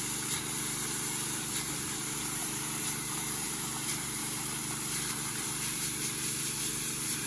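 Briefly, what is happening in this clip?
Small Robin petrol engine driving a water pump, running steadily at constant speed, with the hiss of the pump's water jet striking mud.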